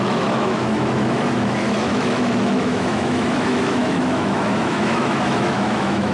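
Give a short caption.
Several BriSCA F1 stock cars' V8 engines running at race speed together, a continuous loud engine noise that stays steady throughout.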